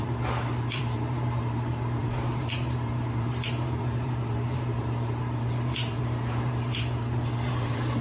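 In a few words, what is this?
scissors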